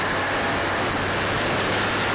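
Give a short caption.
Suzuki Swift Cup race car at speed, picked up by an onboard camera mounted low on the car: loud, steady engine, wind and road noise.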